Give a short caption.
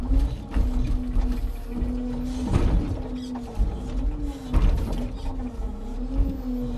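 Hydraulic timber crane at work loading birch logs: a steady pump whine that rises briefly again and again as the crane is worked, with several loud clunks and creaks from the crane and logs.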